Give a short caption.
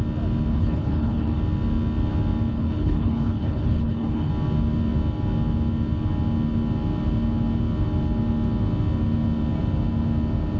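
Boeing 737-800's CFM56-7B turbofan engines heard inside the cabin during the climb-out after takeoff.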